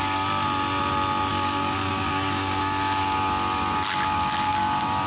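Small two-stroke engine of a backpack power unit running at a steady speed, with one brief sharp tick about four seconds in.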